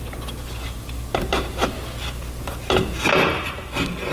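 Rear brake caliper and wheel parts of a motorcycle being worked loose by hand: a few light knocks, then a rubbing scrape about three seconds in, the loudest sound.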